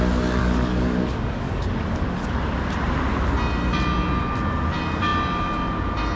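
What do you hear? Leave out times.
Busy city avenue traffic: a steady rumble of passing vehicles.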